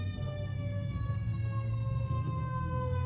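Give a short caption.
Emergency vehicle siren winding slowly down in pitch from a high wail, over a low engine rumble.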